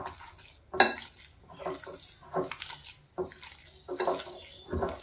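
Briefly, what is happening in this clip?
Sliced onions, spices and gram flour being mixed with water into a batter in a bowl: irregular wet squelching and stirring, with a couple of sharper clicks against the bowl.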